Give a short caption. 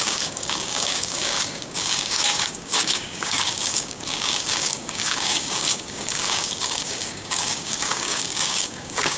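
Hands kneading and squeezing a wet mixture of ground cod, grated carrot, onion, egg and breadcrumbs in a stainless steel bowl.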